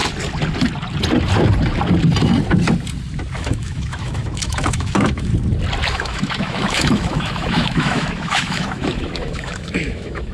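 Steady low rumble of wind and water around a small outrigger boat at sea, with scattered knocks and clicks as fishing line, hooks and gear are handled aboard, the loudest knocks about one and a half to two and a half seconds in.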